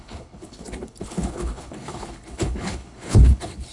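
Cardboard packaging being handled inside a shipping box, with soft scattered scraping and rustling of cardboard and a louder thump about three and a half seconds in.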